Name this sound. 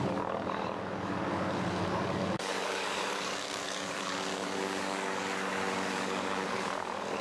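helicopter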